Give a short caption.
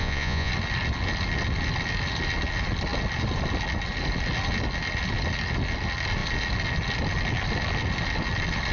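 Steady wind rush buffeting a bike-mounted camera's microphone at about 26 mph, over the continuous rolling noise of a track bicycle on the wooden velodrome boards, with a steady high whine.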